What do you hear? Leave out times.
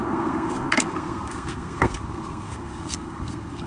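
Cordless electric mini chainsaw ripping lengthwise into a hinoki log.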